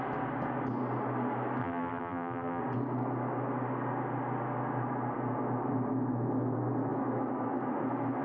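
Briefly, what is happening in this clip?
Large hanging gong played continuously with a mallet.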